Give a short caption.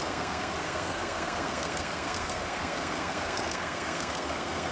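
Fast-flowing river rushing steadily over rapids, with faint short ticks now and then.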